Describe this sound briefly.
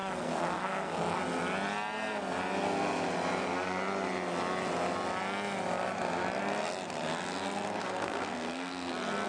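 Several large radio-controlled aerobatic planes' engines and propellers running together as the planes hang in a hover, overlapping drones whose pitch keeps rising and falling as the throttles are worked to hold them up.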